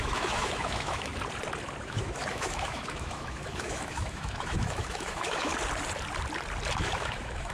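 Small wind-driven waves lapping and splashing against a rocky shoreline in irregular small splashes, with wind rumbling on the microphone.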